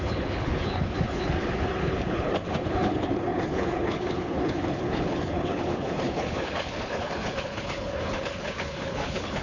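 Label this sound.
freight train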